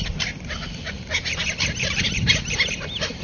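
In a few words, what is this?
gull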